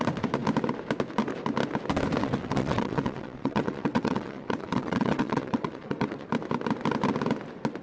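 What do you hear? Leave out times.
Aerial fireworks display.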